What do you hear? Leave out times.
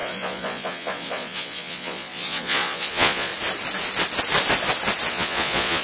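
Steam cleaner lance hissing steadily as it blasts steam onto a car headlight housing, with quick crackles in the later part.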